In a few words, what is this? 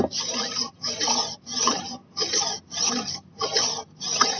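whetstone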